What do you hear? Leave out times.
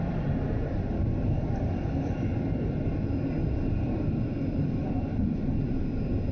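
HF 11 AC tram running along the track: a steady rumble of wheels on rails with the hum of the traction motors.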